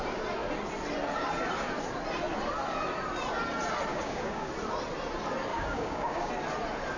Recorded on Falmouth University Field Trip with students from Stage 2 'Phonographies' module:
Soundfield SPS200 recorded to Tascam DR-680, stereo decode
Cornwall, UK, 5 March